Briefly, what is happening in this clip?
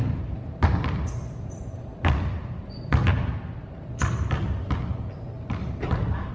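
Basketballs bouncing on a gym floor, about ten thuds at uneven intervals, each echoing in the large empty hall.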